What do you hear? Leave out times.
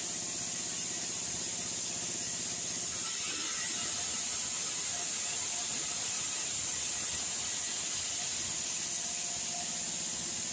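Sawmill band saw running and sawing red sengon timber into boards: a steady, high hiss from the blade, with a lower motor hum that swells and fades several times as the cuts go on.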